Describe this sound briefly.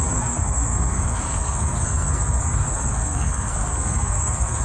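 Continuous high-pitched insect chorus, an unbroken steady drone, over a low rumble.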